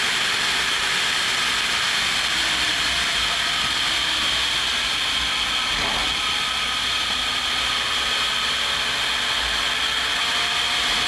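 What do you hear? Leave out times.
Open-cockpit race car at racing speed, heard onboard: loud, steady engine noise mixed with wind rushing over the exposed camera. The engine pitch slowly climbs and drops with the throttle and gear changes.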